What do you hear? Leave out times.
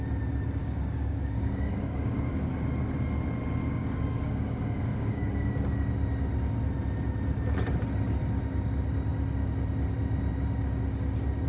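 Inside a moving city bus: a steady low rumble from the drive and the road, with a whine that rises in pitch as the bus speeds up and falls as it slows, several times over. A single sharp click comes late on.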